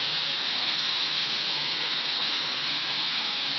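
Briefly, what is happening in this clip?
Wall water fountain running.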